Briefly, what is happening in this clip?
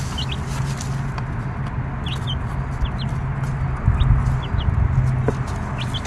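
Six-day-old chicks peeping, with many short high cheeps scattered throughout, and a mother hen clucking low among them.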